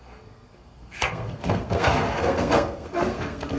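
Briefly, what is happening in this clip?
Sheet-metal dryer parts being handled and shifted: the drum and cabinet panels scraping, rattling and knocking at irregular moments.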